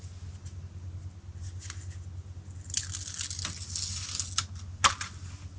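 Sticker backing paper rustling and crinkling as it is handled and peeled, loudest from a little past halfway in, with a few sharp ticks. A steady low hum runs underneath.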